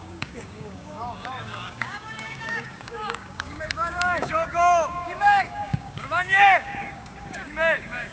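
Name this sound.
whistle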